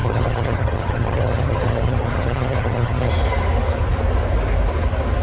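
Steady low background rumble with a faint hiss, and a faint tick about one and a half seconds in.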